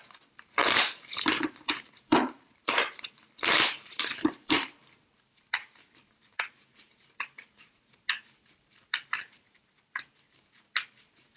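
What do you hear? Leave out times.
A deck of oracle cards being shuffled and handled.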